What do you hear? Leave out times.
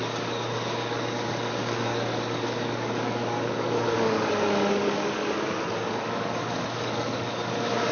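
Tractor engine driving a PTO fodder chopper, running steadily while the cutter head chops green maize for silage. The pitch sags and recovers several times as fodder is fed in and the load comes on.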